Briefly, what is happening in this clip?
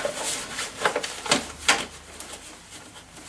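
Plastic scooter front fender being pushed and worked into its mounting slots by hand: scraping and rubbing.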